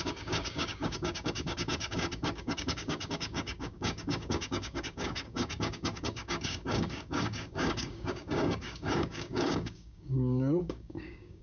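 A coin scraping the scratch-off coating of a paper lottery scratch card in quick, repeated strokes, stopping about nine and a half seconds in as the panel is cleared.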